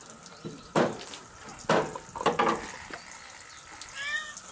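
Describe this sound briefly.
Water running from a tap into a stainless-steel sink while fish is being cleaned.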